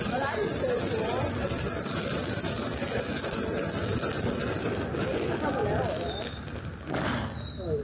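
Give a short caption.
Ground fountain firework spraying sparks.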